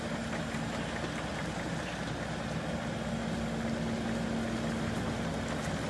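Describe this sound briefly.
Takeuchi TB290 mini excavator's diesel engine running steadily as the machine travels on its rubber tracks.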